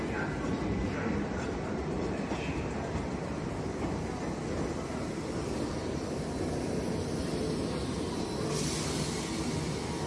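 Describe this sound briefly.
Southern Class 455 electric multiple unit moving slowly along a station platform.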